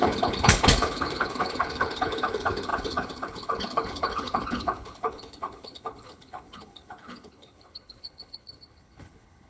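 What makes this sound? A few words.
tractor engine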